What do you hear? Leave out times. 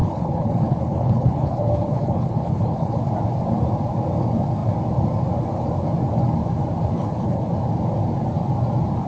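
Jet airliner cabin noise in the climb after take-off: a steady, loud rush of engines and airflow heard from inside the cabin, with a few faint clicks.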